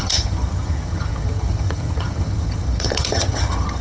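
Washi tape being handled and pressed onto a paper planner page: one sharp tick just after the start, then a short run of small crackles about three seconds in, over a steady low hum.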